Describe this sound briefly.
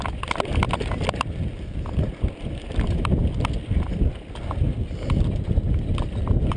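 Mondraker Kaiser downhill mountain bike descending a gravel and dirt trail at speed: steady wind rumble on the microphone, with rapid rattling clicks from the bike and its tyres over loose stones.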